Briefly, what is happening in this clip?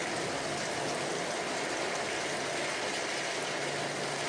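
Steady heavy rainfall: a dense, even hiss of falling rain that holds at one level.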